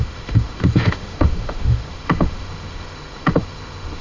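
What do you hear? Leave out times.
Typing on a computer keyboard, in short runs of key clicks with single clicks spaced out between them.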